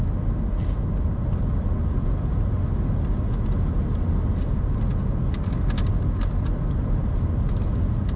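Steady low road and tyre noise of a car driving at highway speed, heard from inside the cabin. A few faint clicks come about five and a half seconds in.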